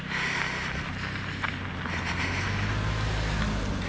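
A car driving past close by on a slushy road: a low engine and tyre rumble that builds over a few seconds, peaks as the car comes alongside and drops off near the end.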